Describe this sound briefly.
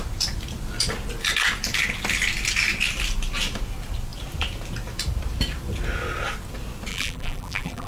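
Cooked eggshells cracking and crackling as eggs are peeled by hand close to the microphone, with shell pieces clicking on a ceramic plate. Sharp cracks come irregularly throughout, with a couple of longer crackly stretches.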